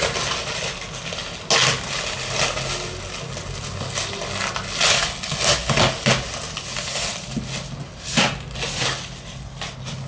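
Book packaging being unwrapped by hand: continuous crinkling and tearing of wrapping, with several sharp crackles, the loudest about one and a half seconds in and near the end.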